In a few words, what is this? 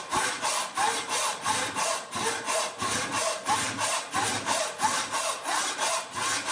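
saw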